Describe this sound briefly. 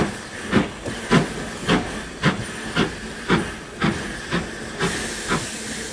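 Steam locomotive.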